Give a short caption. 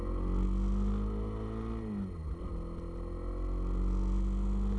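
Motorcycle engine pulling up through the gears.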